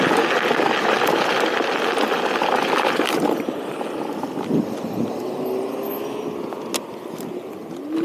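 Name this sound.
electric scooter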